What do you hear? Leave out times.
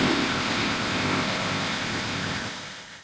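A motor engine running and revving.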